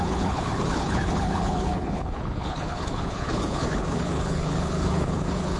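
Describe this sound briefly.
Kart engine running flat out, heard from on board. Its pitch climbs slowly along each straight and drops back when the throttle lifts for a corner, several times over.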